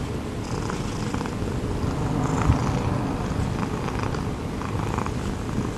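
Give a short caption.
Domestic cat purring faintly and steadily while its head is stroked.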